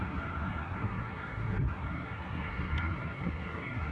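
Distant Boeing KC-135R's CFM56 turbofans running, a steady jet noise with a high whine that rises slowly in pitch. Two low thumps come about one and a half seconds in and near the end.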